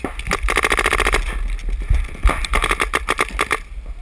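Paintball marker firing in rapid bursts: a fast string of more than a dozen shots a second about half a second in, lasting nearly a second, then more scattered shots in the second half.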